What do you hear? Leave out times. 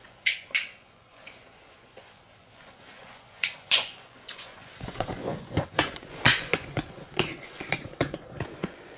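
Handling noise from a handheld camera being picked up: a few sharp clicks and knocks.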